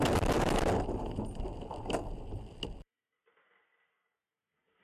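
A sudden loud crash of debris striking a car's windshield, with rattling and two sharp knocks, cutting off abruptly about three seconds in. Then near silence with two faint brief rustles.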